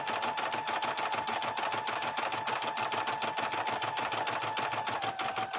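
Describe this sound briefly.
Brother PE770 embroidery machine sewing a satin stitch: a rapid, even run of needle strokes over a steady motor whine.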